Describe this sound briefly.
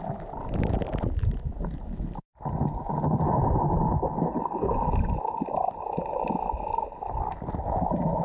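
Muffled underwater sound through a waterproof camera housing: water rushing and gurgling in uneven surges as the swimmer moves.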